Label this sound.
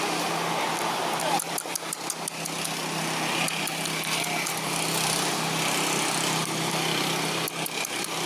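vehicle engine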